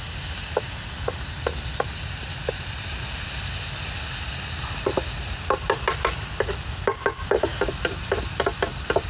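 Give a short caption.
Chopped mushrooms and vegetables frying in a black metal wok, stirred with a flat wooden spatula.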